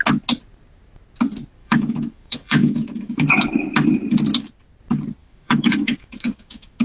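Typing on a computer keyboard: a run of irregular keystrokes and clicks with short pauses between them.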